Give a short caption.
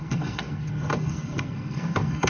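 Scattered sharp clicks and clacks of hand tools and parts being worked on a car's dashboard, over a steady low hum.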